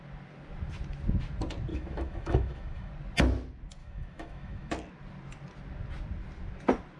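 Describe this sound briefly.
Paintless dent repair glue pulling: a string of sharp clicks and snaps from a hand-squeezed mini lifter pulling a glue tab on a car roof panel.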